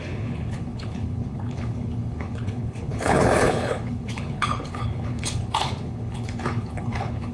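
Eating noises: Shin Ramyun instant noodles slurped and chewed at the table, with one loud slurp about three seconds in, followed by a few sharp clicks of chopsticks against bowls. A steady low hum sits under it.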